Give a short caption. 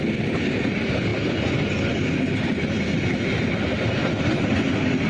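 Indonesian KAI passenger train's coaches rolling past at close range: a steady, loud rumble and rattle of steel wheels on the rails that holds throughout as carriage after carriage goes by.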